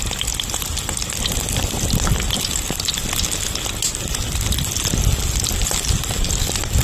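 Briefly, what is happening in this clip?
Breaded trout frying in hot oil in a pan over a fire.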